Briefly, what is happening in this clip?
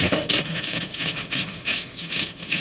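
Scales being scraped off a striped bass.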